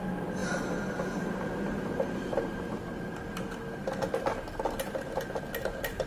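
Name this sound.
screwdriver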